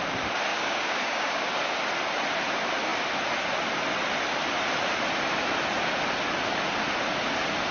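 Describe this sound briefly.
Cascata delle Marmore waterfall running at full flow after its gates are opened, a steady, unbroken rush of falling water.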